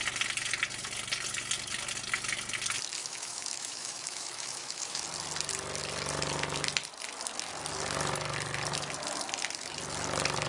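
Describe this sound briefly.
A thin stream of water from a hose pouring and splashing steadily, with a low buzzing hum from the speaker that drives the hose at a low test tone.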